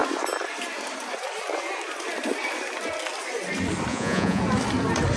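Background chatter of people at outdoor café tables and passers-by. A low rumble comes in about two-thirds of the way through and gets louder.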